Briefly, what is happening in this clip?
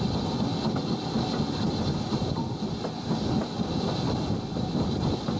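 BR Standard Class 4 2-6-4T steam tank locomotive no. 80151 hauling its train, heard from the coach just behind it: a steady rumble and clatter of wheels on the rails.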